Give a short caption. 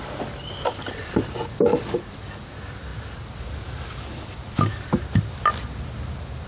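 Sharp wooden knocks of a wooden club striking a froe to split a short log section with the grain.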